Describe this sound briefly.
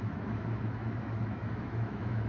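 Steady cabin drone of an Airbus A380 in flight, engine and airflow noise with a strong low hum.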